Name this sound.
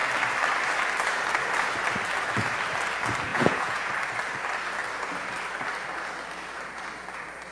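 applause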